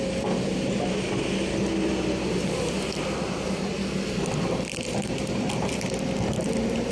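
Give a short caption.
Heavy diesel machinery engine running steadily at low speed, with scattered clicks and crackles over it.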